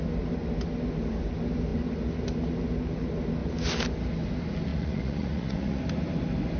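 Airliner cabin noise while the plane taxis: a steady low rumble with a hum from the engines. A brief rustle comes about three and a half seconds in.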